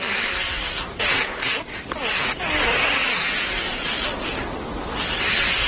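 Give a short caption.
Several ostriches hissing and rustling their spread wings in an excited huddle.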